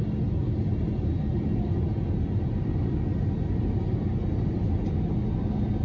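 Steady cabin noise of a jet airliner in flight, heard inside the passenger cabin: the turbofan engines and the airflow make an even, loud drone with a constant low hum.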